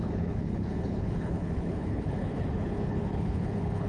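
A steady low engine rumble from a running machine, with no rises or breaks.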